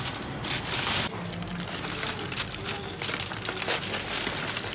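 Aluminium foil crinkling as hands handle a foil-covered tray and pull the foil open: an irregular run of crackles, with sharper crackles about a second in and again near four seconds.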